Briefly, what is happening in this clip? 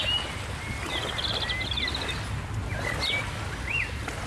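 Small songbirds chirping and whistling repeatedly.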